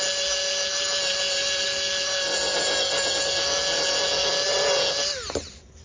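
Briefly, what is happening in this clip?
Handheld rotary tool with a small sanding drum running at high speed against a wooden hammer handle: a steady whine over a sanding hiss.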